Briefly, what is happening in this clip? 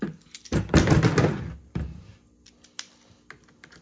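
Metal parts and tools being handled on a workbench, with a few loud clattering knocks.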